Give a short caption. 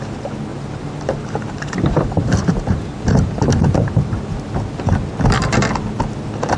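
A small hooked fish being landed at the side of a fishing boat.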